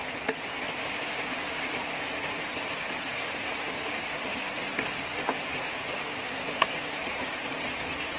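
Steady hiss of heavy rain, with a few sharp clicks of a wooden spatula against the pan as cubed pork, carrots and potatoes are stirred.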